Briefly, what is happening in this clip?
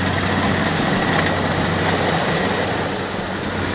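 Kubota DC-70 combine harvester running steadily while harvesting.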